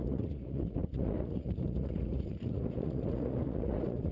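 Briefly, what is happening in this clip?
Mountain bike riding fast downhill: loud wind buffeting on the microphone over the rumble and rattle of the tyres and bike on gravel, stone slabs and a wooden boardwalk.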